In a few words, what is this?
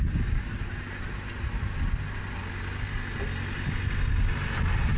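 car engine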